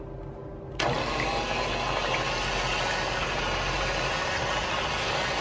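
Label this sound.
hand mixer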